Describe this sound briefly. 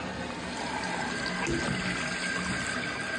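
Bathroom sink faucet running a steady stream into the basin, the water swirling down a newly replaced drain; a thin steady tone rides on the rush of water.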